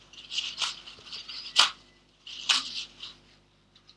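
Scratchy rustling and scraping from objects being handled, with three sharp clicks a little under a second apart, the middle one loudest.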